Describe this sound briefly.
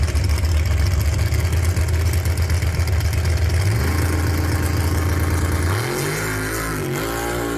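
Fox-body Mustang drag car's engine running loud at the starting line.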